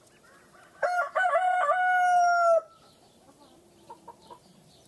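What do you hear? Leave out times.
Roosters crowing in a foraging chicken flock.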